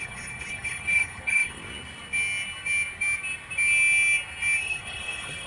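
A shrill high tone sounding in irregular short and longer blasts, a dozen or so, over a low street and crowd hum; a second, slightly higher tone joins near the end.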